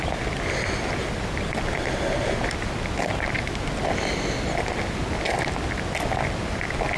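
Footsteps on a gravel dirt track: soft, irregular crunches and small clicks of stones underfoot.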